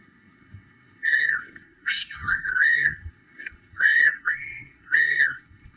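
Rose-ringed parakeet (Indian ringneck) giving a series of about six short whistled calls, each rising and then falling in pitch, starting about half a second in.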